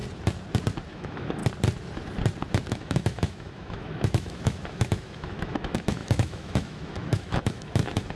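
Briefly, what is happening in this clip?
Aerial fireworks display.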